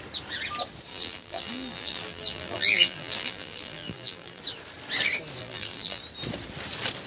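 Aviary birds calling: a small bird gives high, downward-slurred chirps over and over, two to three a second. Two louder calls from other birds come about two and a half seconds in and again just past five.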